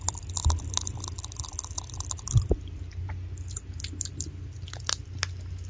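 Close-miked ASMR mouth sounds: rapid wet clicks and smacks right at the microphone, thinning out about two and a half seconds in to scattered clicks.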